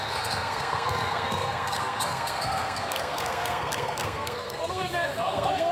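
Youth basketball game on a hardwood gym court: the ball bouncing and players' shoes striking the floor, with voices calling out. Several high squeaks or calls come near the end.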